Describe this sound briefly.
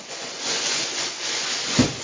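Tissue paper rustling and crinkling as it is pulled and lifted out of a boot box.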